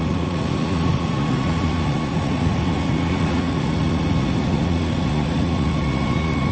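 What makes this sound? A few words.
machine spindle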